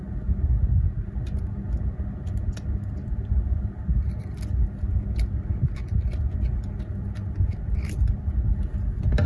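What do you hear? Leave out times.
Small clicks and taps of a plastic model kit being handled, with metal tweezers touching the plastic parts.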